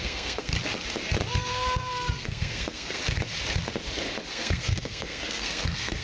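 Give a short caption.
Fireworks display: gold crackle shells bursting overhead, a dense crackling with many sharp bangs and low thumps throughout.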